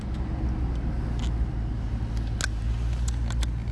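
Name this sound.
rumble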